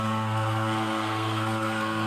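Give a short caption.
Portable pulse-jet thermal fogging machine running steadily: a loud, even, buzzing drone.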